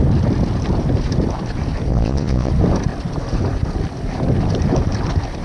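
Wind rushing over the microphone of a camera on a moving mountain bike, with the steady rumble of riding over a rough, sandy forest trail and scattered short rattles and knocks as the bike jolts.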